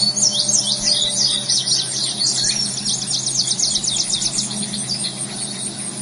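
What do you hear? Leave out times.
Insects trilling steadily in a high, rapid pulse.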